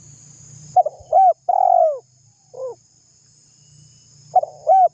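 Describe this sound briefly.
Spotted dove cooing.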